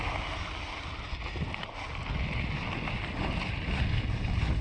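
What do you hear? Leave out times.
Wind buffeting the handlebar camera's microphone while bicycle tyres rumble over a loose gravel track at speed, with a few short knocks and rattles from the bike.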